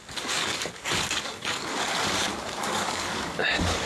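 Rustling of fabric and loose plastic wrapping as a compressed gel memory foam mattress topper is unfolded and handled, with a few soft knocks and a louder thump near the end.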